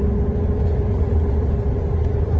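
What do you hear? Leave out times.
Scania N94UD double-decker bus under way and driven hard: a loud engine rumble with a whining differential, its several whining tones slowly rising and falling with road speed.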